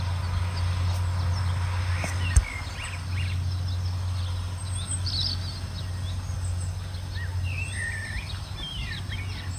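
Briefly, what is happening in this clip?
Distant Case MXU 130 tractor running with its fertiliser spreader, heard as a steady low hum.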